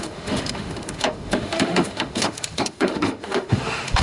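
A key turning in a car door lock, then the door opening and someone climbing into the seat: an irregular string of sharp clicks and knocks with rustling over a low rumble.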